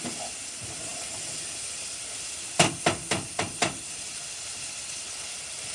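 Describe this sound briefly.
Food frying in a pot on a gas stove with a faint, steady sizzle.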